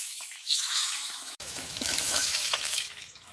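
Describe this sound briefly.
Turmeric-coated carp pieces sizzling steadily as they fry in oil in an iron kadai, with a metal spatula turning them.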